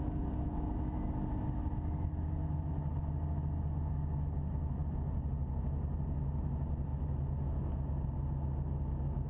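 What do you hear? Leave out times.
OMC V6 two-stroke outboard motor running hard under way, with a steady engine note over wind and water noise.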